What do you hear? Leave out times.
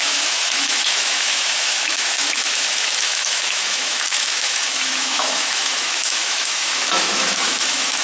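Banana fritters frying in hot oil in a nonstick pan.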